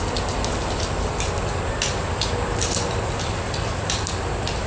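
Nunchaku being spun and caught: a few faint, sharp ticks as the sticks tap against the hand, the clearest about two and a half seconds in, over a low steady room hiss.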